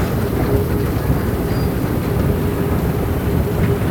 Bangkok Airport - End of the walkway (announce at Bangkok Airport)
An automatic voice announce the end of the walkway. Recorded by a Smart Headset AMBEO Sennheiser very cloe to the speaker (close to the ground).
Chang Wat Samut Prakan, Thailand, 26 September